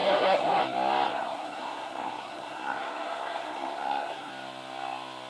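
Dirt bike engine revving unevenly, then running at a steady pitch and fading away near the end.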